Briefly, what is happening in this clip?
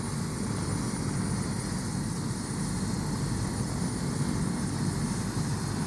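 Bell 407 helicopter's turboshaft engine running on the ground while it is hot-refuelled: a steady high turbine whine over a constant rush of engine and rotor noise.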